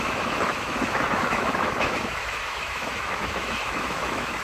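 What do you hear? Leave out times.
Express passenger train running along the line: a steady rumble and rush of air, with the wheels clicking and clattering over rail joints again and again.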